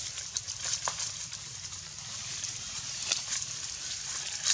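Dry fallen leaves crackling and rustling under a long-tailed macaque's hands and feet as it walks, in scattered irregular crackles over a steady low rumble.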